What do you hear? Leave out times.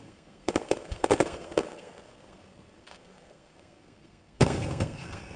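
Aerial firework shells bursting.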